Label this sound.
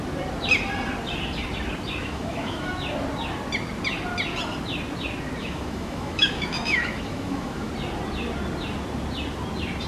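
lapwing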